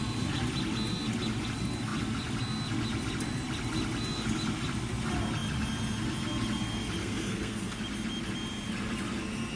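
MD-4C FDM 3D printer running a print, its stepper motors driving the print head along the gantry: a steady mechanical running noise with thin high whines that shift in pitch partway through.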